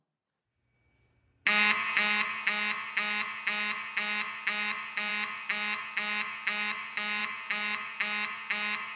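Fire alarm horn sounding in march-time code, about two pulses a second. It starts abruptly about one and a half seconds in.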